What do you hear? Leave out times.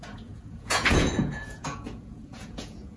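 Refrigerator being rummaged in, with a few short knocks.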